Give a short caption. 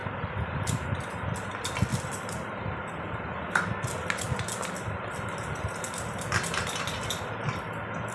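A knife cutting through baked poda pitha on a steel plate.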